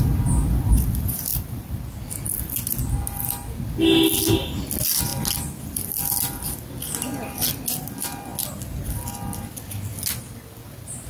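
A small knife cutting and peeling the papery skin off an onion: a string of faint, crisp snips and clicks. A brief pitched sound about four seconds in.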